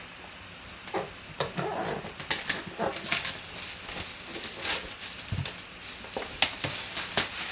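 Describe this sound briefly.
Clear plastic shrink wrap being torn and peeled off a cardboard box.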